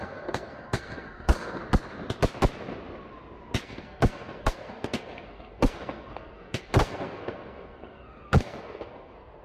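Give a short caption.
Aerial fireworks display.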